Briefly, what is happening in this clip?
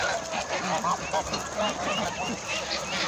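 A mixed farm flock of geese, ducks and chickens calling over one another without a break, with the geese's honking loudest.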